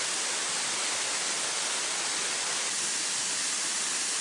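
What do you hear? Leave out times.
Beușnița waterfall's white water pouring over limestone ledges: a loud, steady rush.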